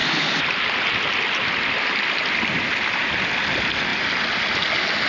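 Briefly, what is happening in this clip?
Water sounds of carbonated mineral springs.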